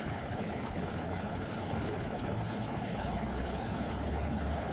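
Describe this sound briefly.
Isuzu Turquoise midibus's diesel engine idling steadily while the bus stands at the kerb.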